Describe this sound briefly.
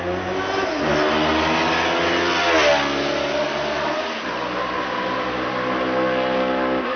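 Historic Formula One racing engines, the Ford Cosworth DFV 3.0 L V8 among them, at high revs.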